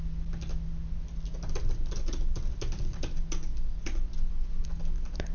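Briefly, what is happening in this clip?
Typing on a computer keyboard: irregular runs of keystrokes with short pauses, over a steady low hum.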